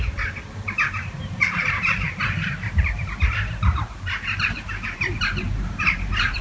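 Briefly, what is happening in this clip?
Birds calling outdoors: a dense, irregular chatter of many short calls, over a low rumble.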